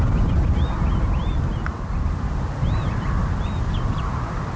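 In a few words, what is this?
goose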